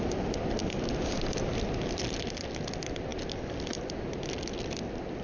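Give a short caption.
Paper towel and plastic crinkling and rustling as hands knead raw fish mince, with many small scattered crackles over a steady low background hiss.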